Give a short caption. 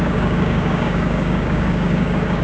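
Car engine running, heard from inside the cabin as a steady low hum.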